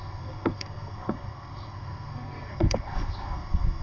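Several sharp clicks and knocks at irregular moments, the loudest pair close together a little under three seconds in, over a faint steady hum with a thin high whine.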